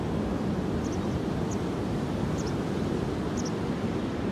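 Ocean surf breaking on a sand beach: a steady low rush of waves.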